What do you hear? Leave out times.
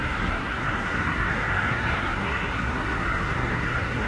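Road traffic passing: a steady hiss of tyres and engines from cars going by, swelling slightly and easing off.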